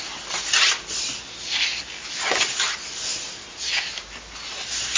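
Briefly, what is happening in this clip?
Pages of a paper pad being turned and smoothed by hand: a string of soft, papery swishes and rustles.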